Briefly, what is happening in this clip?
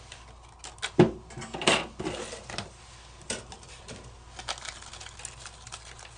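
Light handling of die-cut black cardstock and a thin metal cutting die.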